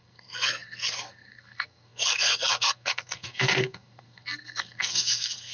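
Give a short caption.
Tombow liquid glue's applicator tip rubbed and dabbed across a piece of cardstock.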